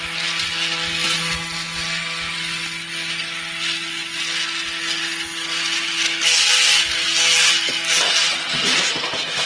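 Stepper motors of a 3D-printed antenna rotator running on a stepper driver board, turning plastic gears with a steady electric whine made of several held tones. A brief rushing noise comes about six and a half seconds in, and the tones waver near the end.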